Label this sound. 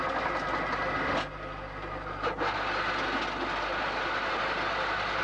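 rock drill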